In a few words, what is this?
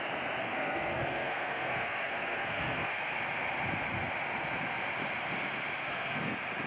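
jet engine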